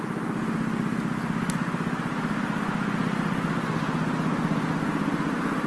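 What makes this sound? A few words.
engine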